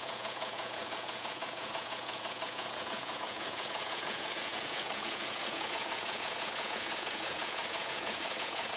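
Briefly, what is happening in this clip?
Teletype Model 15 page printer's typing unit printing continuously: a rapid, even clatter of its typebars striking, with the mechanism running steadily underneath.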